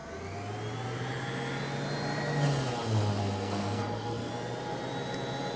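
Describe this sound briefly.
Dust-collection vacuum motor starting up.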